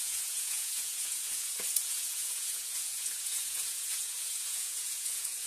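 Chicken pieces sizzling steadily in hot olive oil in a non-stick frying pan as they brown, a steady high hiss, with a couple of faint clicks about one and a half seconds in.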